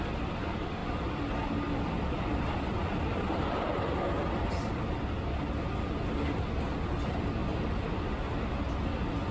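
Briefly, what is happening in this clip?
Keihan limited express electric train running at speed, heard from inside the carriage: a steady rumble of wheels on rail with a faint steady hum.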